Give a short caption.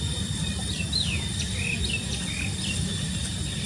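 Outdoor ambience: a steady high insect drone over a low background rumble.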